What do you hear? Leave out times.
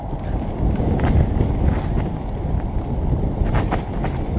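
Mountain bike running fast down a dirt forest trail, heard from a helmet camera: a steady low rumble of tyres on the ground and rushing air, with a few sharp knocks as the bike hits bumps.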